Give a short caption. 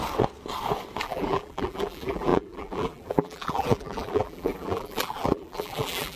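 Biting and chewing soft, powdery freezer frost, close up: a dense, continuous run of crunches.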